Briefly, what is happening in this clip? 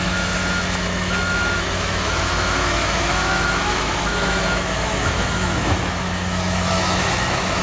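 Hitachi Zaxis 170W wheeled excavator's diesel engine running, strengthening and easing several times as it works the grab.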